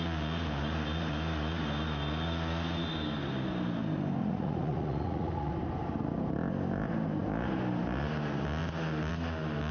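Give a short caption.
Small-displacement supermoto motorcycle engines revving inside an underground car park.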